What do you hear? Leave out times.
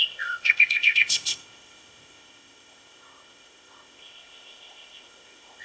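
Nightingale singing: a string of separate, varied phrases with short pauses between them, each mixing clear whistled notes with fast repeated rattling trills.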